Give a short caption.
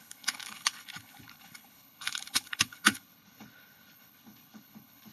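Clear plastic sleeve pages of a card album being handled and turned: a few crinkly clicks.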